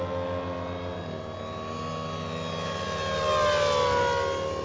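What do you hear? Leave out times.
Twin electric ducted fans of a GWS Me 262 model jet whining steadily in flight.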